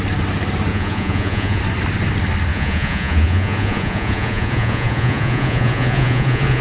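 Speedboat's outboard motor running under way, a steady low drone over the rush of wind and water. There is a brief louder surge about halfway, and the engine note then rises to a higher pitch.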